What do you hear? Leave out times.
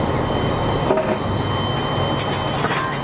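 Steady hiss and rumble in the cab of a D51 steam locomotive standing in steam.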